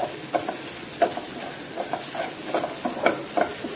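Wooden spatula stirring and scraping grated coconut around a nonstick frying pan, in short irregular strokes about two a second, over a light steady sizzle of the coconut roasting in ghee.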